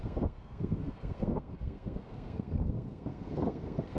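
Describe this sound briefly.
Wind buffeting the action camera's microphone.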